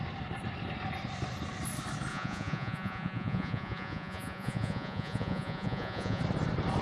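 Off-road motorcycle engine running at low revs as the bike picks its way over the slope, growing louder and revving higher near the end.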